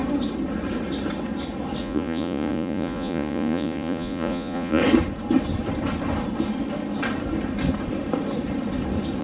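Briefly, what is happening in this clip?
Insects chorusing: a steady high-pitched drone.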